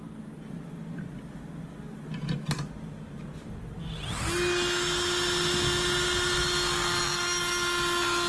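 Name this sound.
power drill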